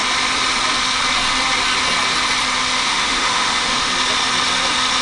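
Rotary tool with a small sanding drum running steadily at speed, sanding down the tail of a carved wooden lure: a continuous high motor whine with a sanding hiss.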